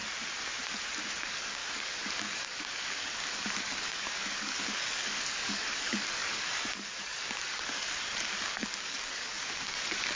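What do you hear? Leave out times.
Steady rain falling on the forest and the nest, with many sharp drips ticking close by.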